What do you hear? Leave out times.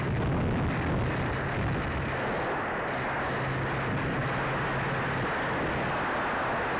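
Electric motor and propeller of a ParkZone T-28 RC plane, heard through its onboard camera's microphone, with heavy wind rush over the mic and a steady low hum.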